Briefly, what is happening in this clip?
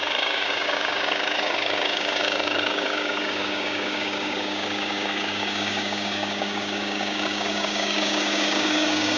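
Police helicopter taking off and climbing overhead: steady rotor and turbine noise with an even low rotor beat.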